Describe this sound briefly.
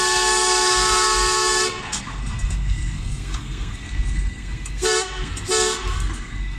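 Diesel trains running side by side with a steady low rumble.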